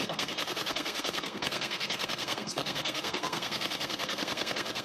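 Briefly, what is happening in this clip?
SB7 spirit box sweeping rapidly through radio stations: loud radio static chopped in a fast, even rhythm.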